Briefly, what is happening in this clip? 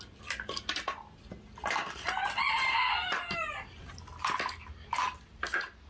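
Split firewood pieces knocking and clattering against each other as they are picked up and stacked into an armful.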